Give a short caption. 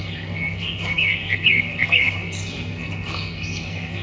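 Birds chirping in quick repeated series of calls, with a few sharp knife taps on a wooden chopping board as bitter gourd is sliced.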